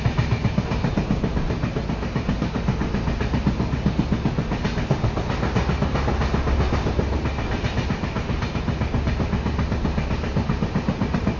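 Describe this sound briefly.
LHB passenger coach running at speed, heard from beside the coach: a steady rumble of wheels on rail with a rapid, regular pounding from the wheels, the beat of a flat spot worn on a wheel.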